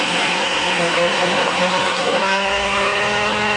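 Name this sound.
propeller motor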